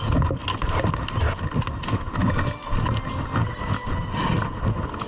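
A large snakehead fish flopping on gravel ground out of the water, its body slapping the dirt and stones in irregular thumps and knocks.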